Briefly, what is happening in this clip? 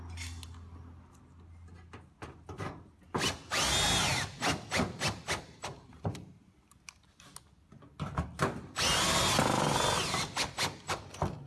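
Cordless drill with a hex driver bit driving hex-head roofing screws through steel ridge capping into corrugated roof sheeting.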